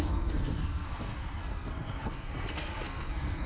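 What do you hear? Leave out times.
Steady wind rumble on the microphone of a camera riding on a moving road bike.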